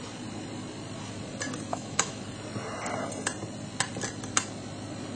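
About eight sharp, irregular clicks of computer controls being worked, spread from under one and a half seconds in to near the end, over a steady background hiss.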